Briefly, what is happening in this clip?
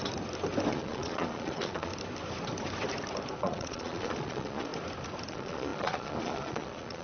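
Off-road 4x4 driving slowly over a rutted dirt track: a steady rumble of engine and tyres, with scattered sharp knocks and rattles from the vehicle as it goes over bumps.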